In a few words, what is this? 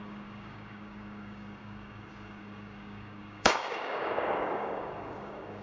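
pistol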